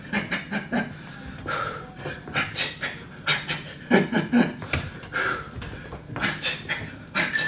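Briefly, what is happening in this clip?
A man breathing hard in short, rapid puffs during a high-intensity punching and shuffling exercise, out of breath from the exertion.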